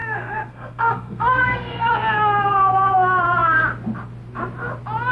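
Long, pitched crying wails from the sketch's baby: a short cry at the start, a second brief one, then a long cry of about two and a half seconds that slowly falls in pitch, and another cry rising near the end. A steady low hum runs underneath.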